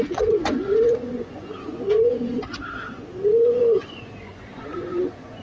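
Domestic pigeon cooing: a run of low, rolling coos about once a second, growing fainter near the end. A sharp click about half a second in.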